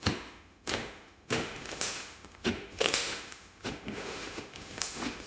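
Thick green slime mixed with foam beads being kneaded and stretched by hand, giving sharp sticky pops and clicks about one to two times a second.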